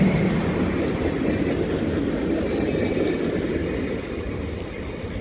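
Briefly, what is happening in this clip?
Diesel-hauled passenger train moving through the station.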